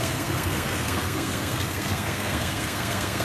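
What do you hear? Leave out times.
Heavy rain pouring down on a street, over a strong low rumble that slowly eases off.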